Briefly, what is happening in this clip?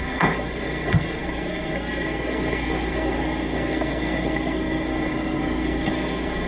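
Olive OLV-5 oxygen concentrator running with a steady hum while oxygen bubbles through the water in its humidifier bottle.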